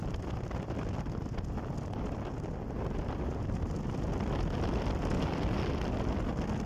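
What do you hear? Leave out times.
Wind buffeting the microphone from a moving car, over a steady low rumble of road and engine noise.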